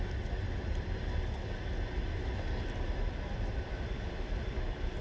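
Railway station platform ambience under a train shed: a steady low rumble with a hiss over it.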